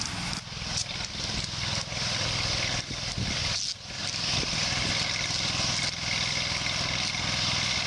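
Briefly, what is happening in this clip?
Brush fire truck's engine running as it drives across a field.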